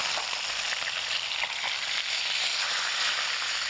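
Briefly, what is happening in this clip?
Whole trout pan-frying in oil in a nonstick skillet.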